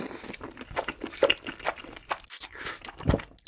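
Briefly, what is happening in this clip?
Close-miked eating sounds.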